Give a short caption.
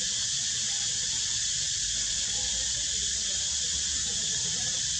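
Steady, high-pitched drone of an insect chorus, unbroken and unchanging in level.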